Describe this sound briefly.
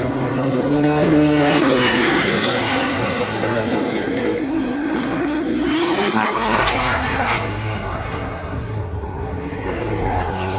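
KTM RC16 MotoGP bike's V4 engine at racing speed, its pitch climbing and dropping again and again as the bike accelerates and slows.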